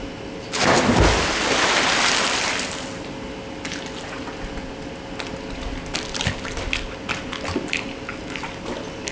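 A diver entering a swimming pool off a diving board: a sharp splash about half a second in, a rush of spray falling back for about two seconds, then small splashes and water lapping.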